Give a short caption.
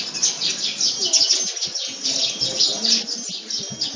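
A flock of small birds chirping, a dense, continuous chatter of quick high-pitched chirps.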